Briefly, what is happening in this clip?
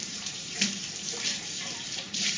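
Water running steadily.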